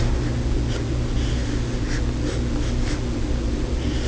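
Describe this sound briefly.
Graphite pencil scratching on drawing paper: a series of short strokes as lines are drawn, over a faint steady low hum.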